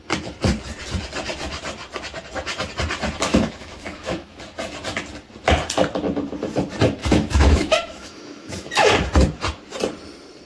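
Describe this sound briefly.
Fingers scratching, picking and rubbing at packing tape on a cardboard box while trying to get it open: irregular scraping and small clicks.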